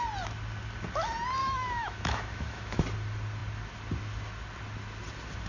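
Kitten meowing twice while play-wrestling. The first meow slides down in pitch, and the second follows about a second and a half later. A few sharp knocks come from the scuffle just after, the loudest a little over two and a half seconds in.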